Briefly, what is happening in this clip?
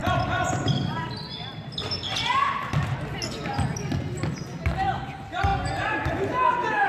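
Basketball dribbling on a hardwood gym floor, with the voices of players, coaches and spectators throughout, all echoing in the large gym.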